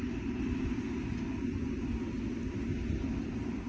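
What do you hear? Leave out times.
XCMG motor grader's diesel engine running steadily, a deep rumble with a faint steady whine above it.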